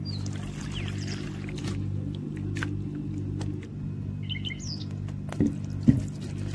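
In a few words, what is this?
pouring water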